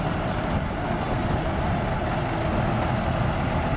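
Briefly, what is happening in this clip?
Standard combine harvester running while it harvests a standing grain crop: a steady, loud mechanical din of its diesel engine and the working header and machinery.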